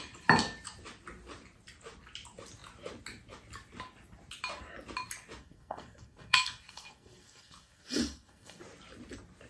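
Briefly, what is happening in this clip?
Spoons and chopsticks clinking and scraping against ceramic rice bowls and a frying pan during a meal, in many short, irregular clicks, with eating noises in between.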